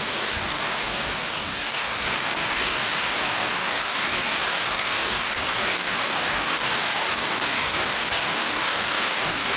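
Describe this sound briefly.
Monsoon rain falling steadily on forest foliage, an even hiss with a few louder single drips.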